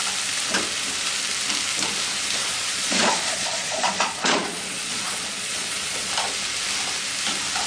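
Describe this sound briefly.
Wiener sausages and sliced vegetables sizzling as they are stir-fried in a frying pan.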